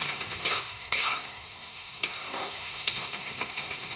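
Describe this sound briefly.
Metal spoon scraping and clinking irregularly against a kadhai while stirring a frying onion-tomato masala, mixing in freshly added spice powders, over a steady sizzle of frying in oil.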